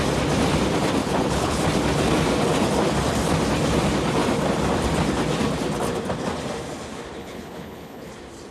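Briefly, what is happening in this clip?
A Tobu Railway limited express electric train (200/250 series) running through a station at speed.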